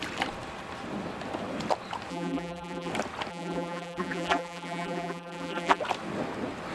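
Bamboo pole plunged repeatedly into a flooded drain, the standing water sloshing and splashing with each stroke in a quick, even rhythm, with sharp splashes or knocks now and then. The strokes are working loose a blockage in the drain.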